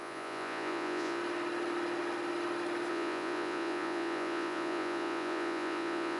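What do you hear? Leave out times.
Milling machine cutting metal with an end mill.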